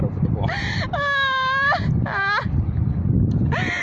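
A young woman's voice making high-pitched mock-ghost wails: a long steady held note about a second in, then a shorter falling cry, and another cry near the end. A low rumble of wind or handling noise on the microphone runs beneath.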